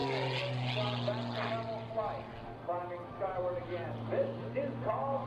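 Oracle Challenger aerobatic biplane's 400-horsepower propeller engine droning steadily, its pitch dropping just after the start and then holding. A man's voice talks over it from about halfway.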